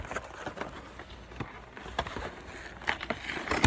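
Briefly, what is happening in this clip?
Plastic wrapping on a trading-card box crinkling and tearing as it is unwrapped, in irregular bursts with sharp clicks and handling knocks.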